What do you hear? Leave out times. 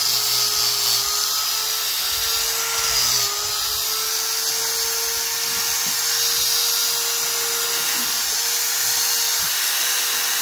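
Small electric angle grinder with a sanding disc running against jujube wood, sanding the slab's surface. Its motor whine wavers and dips in pitch as the disc is pressed into the wood.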